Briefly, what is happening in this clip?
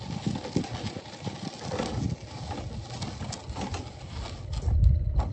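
A wood chipper, not running, wheeled across hard dry dirt: its wheels and body rattle and knock unevenly along with footsteps.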